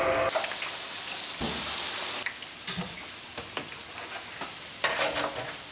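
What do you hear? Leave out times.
Falafel sizzling in deep-fryer oil, with short knocks and clinks of metal baskets and a skimmer against steel trays.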